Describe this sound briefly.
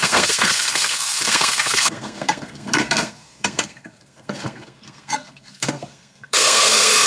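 Water running and splashing in a stainless steel kitchen sink while perilla leaves are rinsed in a metal bowl.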